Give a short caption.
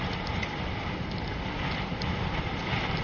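Hobie Cat catamaran under sail: a steady rush of wind on the microphone and water washing along the hull, with a deep rumble underneath.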